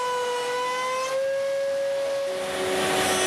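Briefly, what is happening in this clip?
Table-mounted router with a tongue-and-groove (rail-and-stile) bit, spinning at high speed with a steady high whine.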